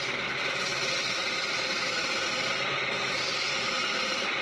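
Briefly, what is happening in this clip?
Wood lathe running while a hand-held chisel cuts a spinning wooden leg: a steady scraping of wood over the even hum of the lathe.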